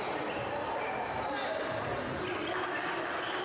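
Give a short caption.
Live basketball game sound in a gym hall: a basketball bouncing on the hardwood court, with the indistinct voices of players and spectators throughout.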